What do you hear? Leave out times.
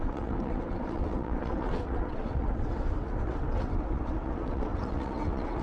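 Bicycle riding noise: a steady rumble of tyres and wind with frequent small rattling clicks and a few steady low hums.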